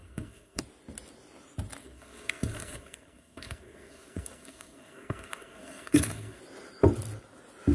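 Objects being handled: scattered light clicks and knocks with some crinkling, then three heavier knocks in the last few seconds.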